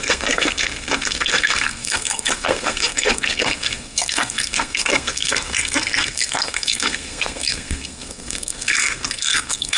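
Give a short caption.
Close-miked chewing of raw yellowtail sashimi: a dense, continuous run of short mouth clicks.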